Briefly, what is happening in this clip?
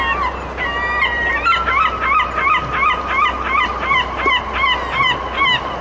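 Canada goose honking.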